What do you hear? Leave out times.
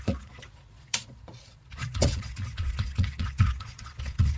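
A sticky lint roller is rolled back and forth over a fabric pouch, making a rhythmic crackling peel.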